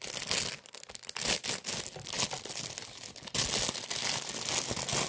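Clear plastic packaging bag crinkling and tearing as hands pull it open, an irregular run of crackles that gets louder near the end.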